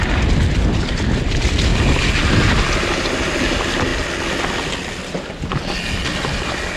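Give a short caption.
Riding noise from a fat-tyre mountain bike on a wet trail: wind buffeting the microphone over the rumble of the tyres.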